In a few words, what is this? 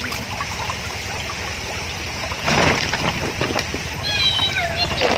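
water splash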